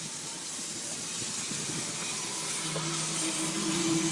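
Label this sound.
steam locomotive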